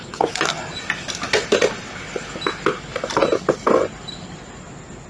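A rapid run of sharp plastic clicks and knocks from a cordless drill being handled and set down, about a dozen in the first four seconds, then they stop.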